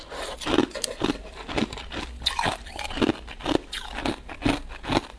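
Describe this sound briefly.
Ice being bitten and chewed close to the microphone.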